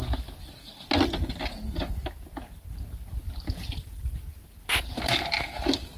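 Water being scooped by cup from a shallow spring and poured into plastic bottles, with scattered clicks and knocks of the plastic containers. Two sharper knocks stand out, one about a second in and another near the end.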